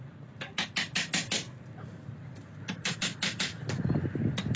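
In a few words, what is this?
hammer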